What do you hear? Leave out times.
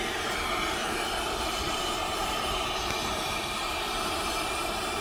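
Gas torch flame burning with a steady rushing hiss, heating a rusted gooseneck hitch ball to loosen it.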